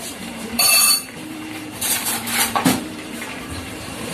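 Metal utensils clinking against a steel wok and dishes: one sharp, ringing clink about a second in, then a few lighter knocks and scrapes near the three-second mark.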